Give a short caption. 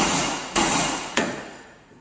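Hammer blows on the steel wheel hub and brake assembly of a Maruti Suzuki Alto 800.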